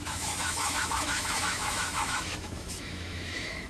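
A bare palm rubbing back and forth over freshly sprayed, damp birch plywood, a dry swishing of quick strokes about four a second for about two and a half seconds, then a faint hiss near the end.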